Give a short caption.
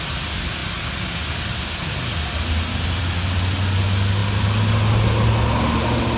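Ford Mustang GT's V8 engine revving hard while drifting.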